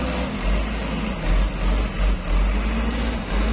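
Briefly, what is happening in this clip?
Mitsubishi Colt Diesel truck's diesel engine straining under load as the truck pushes through thick mud, its note rising and falling steadily.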